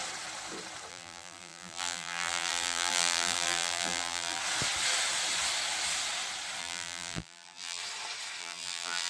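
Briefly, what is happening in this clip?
Metal spoon stirring and scraping a thick, crumbly mixture in a non-stick frying pan, in quick rhythmic strokes.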